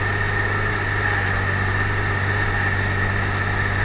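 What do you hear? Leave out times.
Turbocharged Ursus tractor engine running steadily under load while pulling a reversible plough through the soil.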